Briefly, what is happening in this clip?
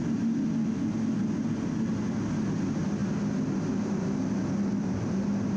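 Steady in-flight cockpit noise of an A-10 Thunderbolt II, from its two TF34 turbofan engines, with a constant low hum that does not change.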